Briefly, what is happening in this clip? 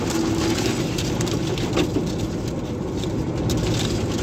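Two-wheel-drive vehicle driving through deep snow, heard from inside the cab: a steady engine drone under the continuous crunch and scrape of tyres and body pushing through snow, with a few louder knocks from bumps.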